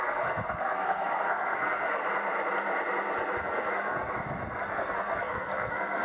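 Battery-powered Accucraft K27 model steam locomotive running fast along garden railway track. Its onboard Sierra sound system plays steam-locomotive sounds over the running noise of the train, with a steady low hum.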